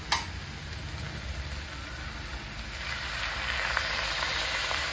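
A little water poured into a hot kadhai of sautéed onions and capsicum, sizzling; the sizzle grows louder from about three seconds in. A short clink near the start, and a steady low rumble underneath.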